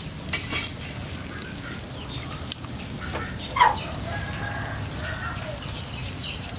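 Chickens clucking, with one loud call about four seconds in and a few shorter calls after it.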